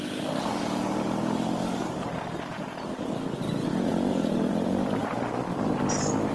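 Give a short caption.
Motorcycle engine running on the move, its pitch rising and falling as the bike speeds up and eases off, with wind and road noise from the ride.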